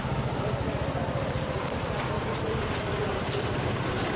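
A car driving past close by on the road, its engine running with a steady low hum, with a few short, high chirps above it about halfway through.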